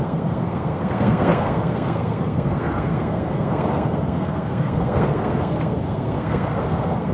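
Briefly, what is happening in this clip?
Small coastal container ship passing close by: a steady low rumble with the wash of its bow wave and wake along the hull, and wind buffeting the microphone.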